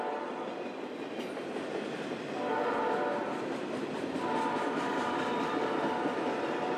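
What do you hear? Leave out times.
Freight train horn sounding in several long blasts over the rumble of passing double-stack intermodal cars.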